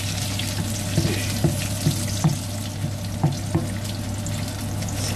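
Salmon frying in oil in an aluminium pan, a steady sizzle over the low hum of a kitchen extractor fan. A spatula knocks against the pan about six times in the middle as the fish is moved.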